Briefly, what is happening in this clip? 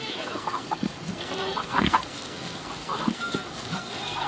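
Pigs grunting and calling with hens clucking: a run of short animal calls throughout.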